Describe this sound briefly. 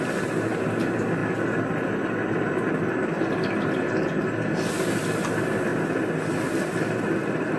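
Beef and chilies simmering in a little water in a steel wok over a gas burner: a steady bubbling hiss.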